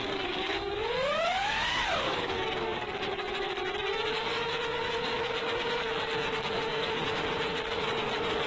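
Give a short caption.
Electric motor and propeller of a battery-powered FPV model airplane, heard from on board as a steady whine under a heavy hiss of wind noise.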